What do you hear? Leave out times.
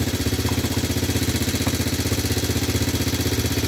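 Small ATV engine idling steadily and evenly, running well.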